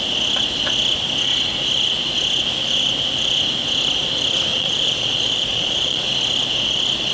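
Night insects chirping: a steady high trill with a second, higher chirp pulsing about twice a second.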